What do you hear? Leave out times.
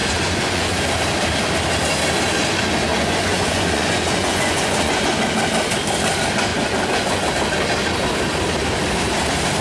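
Freight cars of a Canadian National mixed freight train rolling past, wheels clickety-clacking steadily over the rail joints.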